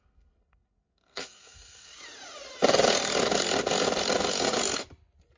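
Cordless impact driver driving a screw through the back of a metal disconnect box into the wall: about a second in it starts spinning with a falling whine, then for about two seconds it hammers much louder as the screw draws tight, and it stops suddenly.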